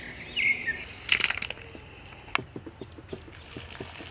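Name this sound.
insect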